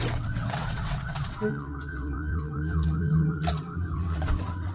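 Emergency vehicle siren in a yelp pattern, its pitch rising and falling about three times a second, then settling into a long, slowly falling tone, heard over a steady low hum. A few short knocks from handling the box and paper fall in between.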